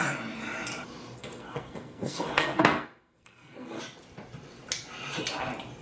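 Loud, wet chewing and lip-smacking of a mouthful of Nutella: irregular sticky smacks and crackles, broken by a short silent gap about halfway through.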